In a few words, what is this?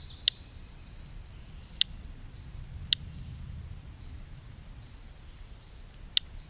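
Geiger counter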